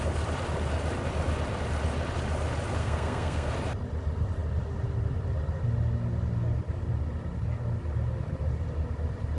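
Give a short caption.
Steady low drone of sand-pumping machinery running.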